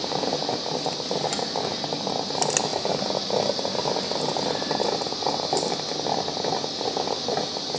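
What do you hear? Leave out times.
Steady crackling hiss of operating-room background noise, with a few faint clicks of steel surgical instruments during suturing.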